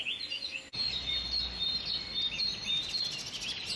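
Songbirds chirping and whistling, many short high calls overlapping, starting suddenly about a second in.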